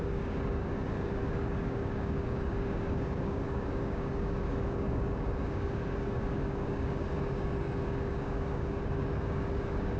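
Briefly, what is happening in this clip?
Pulsar RS motorbike fitted with a 400cc engine, running flat out at about 170 km/h: a steady, unchanging engine note under a heavy rush of wind noise.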